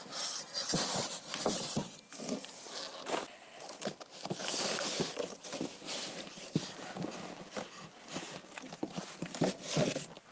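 Cardboard box with a heavy rack-mount stage box inside being handled: flaps rustling and scraping, scattered knocks, and footsteps on carpet. The box is set down with a couple of dull thumps about nine and a half seconds in.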